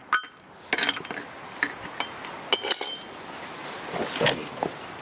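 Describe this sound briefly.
Irregular sharp metal clinks and clunks from the spare-tire drive bar and wrench and the hoist, mixed with scraping and rustling as the spare wheel is worked loose by hand.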